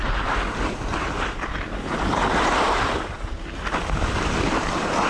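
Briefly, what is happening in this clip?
Skis sliding and carving down a snow slope.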